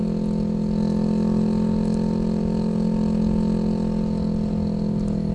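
Honda ADV150 scooter's single-cylinder engine running at a steady cruise, holding an even drone at constant revs, with wind rumble on the microphone.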